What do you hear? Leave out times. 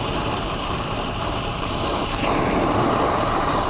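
Brazing torch flame hissing steadily as it heats a copper tubing joint fed with a filler rod.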